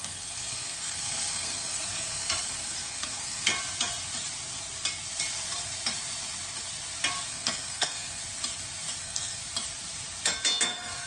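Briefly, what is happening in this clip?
Chopped vegetables sizzling in olive oil in a stainless steel skillet while a utensil stirs them, scraping and clicking against the pan now and then.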